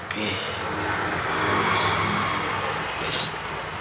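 Honda Vario 150 scooter engine idling with a steady low hum, under a rushing noise that swells and fades about two seconds in, and a light click near the end.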